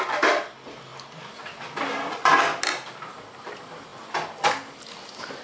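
Eating utensils and a plate clinking and scraping on a table, a few separate short clinks and knocks.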